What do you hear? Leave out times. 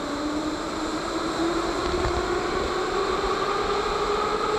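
An Ezh-type (E-series) Moscow Metro train pulling out of the station. Its traction motors whine and rise steadily in pitch as it accelerates, over the rumble of the wheels on the rails.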